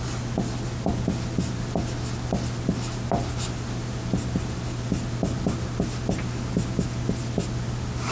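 Marker pen writing on a whiteboard: a quiet run of small irregular ticks and taps as the strokes of numbers and letters are made, over a faint steady low hum.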